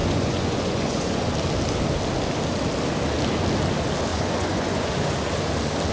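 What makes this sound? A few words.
rain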